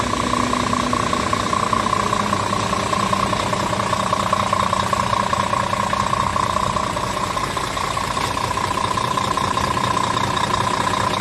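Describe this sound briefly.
Scania R tractor unit's diesel engine idling steadily, with a constant whine over a low rumble.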